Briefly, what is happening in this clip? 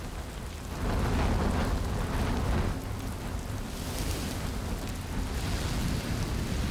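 Erupting volcanic vent with lava fountaining.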